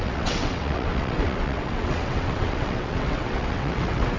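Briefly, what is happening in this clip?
Airless paint spraying: a loud, steady rushing hiss with a low rumble underneath.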